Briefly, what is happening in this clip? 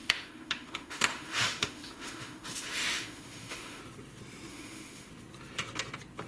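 Hand tools clicking and tapping against the metal and plastic parts of a Stihl MS462 chainsaw as it is taken apart by hand: irregular sharp clicks and small metallic clatters.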